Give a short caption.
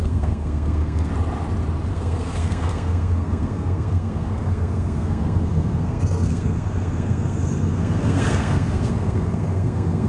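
Inside a taxi's cabin while driving: a steady low hum of engine and road noise, with a few short louder rushes of noise.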